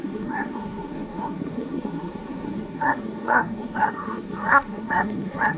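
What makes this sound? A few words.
hound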